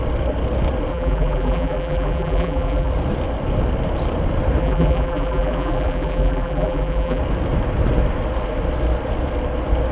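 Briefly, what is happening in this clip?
Steady wind rush and road rumble of a road bike riding at speed, picked up by the bike's seatpost-mounted Fly6 rear camera, with a constant deep rumble and a steady hum.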